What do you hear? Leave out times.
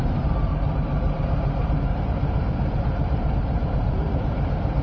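Bucket truck's engine running steadily, driving the boom's hydraulics while the raised bucket is moved down.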